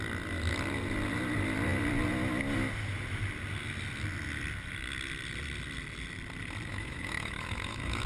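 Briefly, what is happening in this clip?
Motocross bike engine heard from on board, revving up and falling back again and again as the rider accelerates and shifts.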